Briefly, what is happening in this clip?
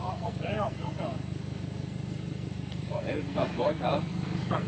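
Toyota Hilux engine revving under load as the truck climbs a rutted mud hill.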